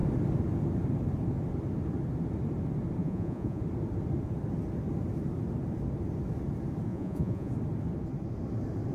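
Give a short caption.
Steady low rumble of a Boeing 767-400ER airliner heard from on board.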